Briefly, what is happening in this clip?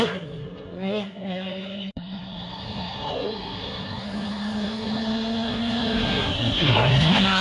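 Rally cars driven hard on a stage.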